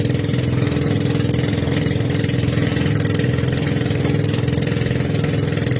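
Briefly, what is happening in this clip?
Boat engine running steadily under way, an even hum at a constant pitch with a steady hiss of water and wind over it.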